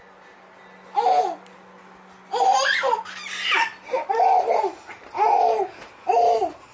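A baby laughing and babbling in about six short, high-pitched bursts, the first about a second in.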